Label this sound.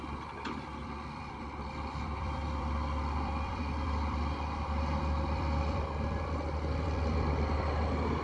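tractor engine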